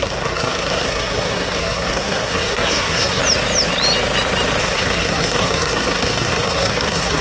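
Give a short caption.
A vehicle engine idling steadily.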